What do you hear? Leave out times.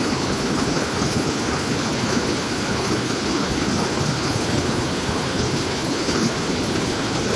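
Steady rush of water from a waterfall pouring over rocks.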